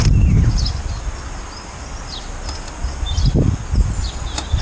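Outdoor ambience of small birds chirping in short, repeated high calls. There is a low rumble in the first second and a dull knock about three and a half seconds in.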